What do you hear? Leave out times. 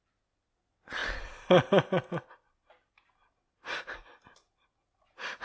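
A person's breathy non-speech vocal sounds, gasps and sigh-like exhalations, in several short bursts with pauses between, two of them pulsing and falling in pitch.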